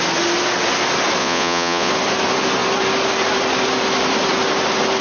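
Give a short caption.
Flood effect of a theme-park earthquake set.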